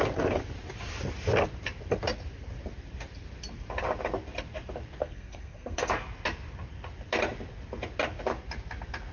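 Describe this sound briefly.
Scattered clinks and knocks of tools and metal as a drive-belt tension spring is worked onto a riding mower's belt tensioner from underneath.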